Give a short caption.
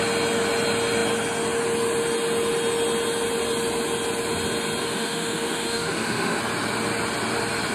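Vacuum cleaner running steadily, its hose sucking dust off an air filter: an even rush of air with a steady motor tone.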